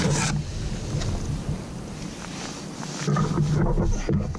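Handling noise on a plastic kayak as a just-landed speckled trout and tackle are dealt with: a short rush of noise at the start, then a cluster of knocks and clunks about three seconds in, over a low wind rumble on the microphone.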